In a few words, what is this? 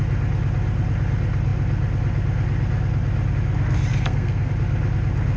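engine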